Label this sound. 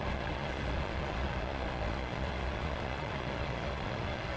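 engine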